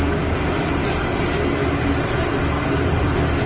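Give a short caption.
A steady low mechanical hum from a running machine, unchanging throughout.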